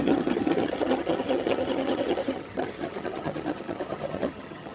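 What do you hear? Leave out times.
Horsehair shoe brush buffing dried wax polish on a leather shoe in brisk, rapid strokes, the friction of the bristles on the leather working the wax up to a shine. The brushing stops briefly a few times.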